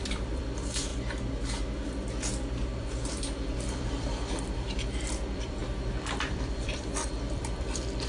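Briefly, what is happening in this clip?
Close-miked chewing of crispy fried chicken: scattered sharp crackles of the crunchy coating along with wet chewing, over a low steady hum.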